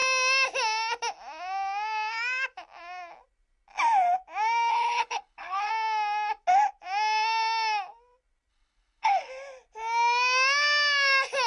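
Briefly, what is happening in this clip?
Baby crying: high-pitched wails that come in long bouts with short pauses between them, broken now and then by quicker, choppier sobs.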